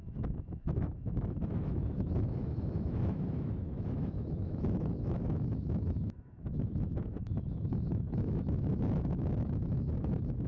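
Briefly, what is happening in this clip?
Heavy, gusty wind buffeting on the microphone is the loudest sound throughout.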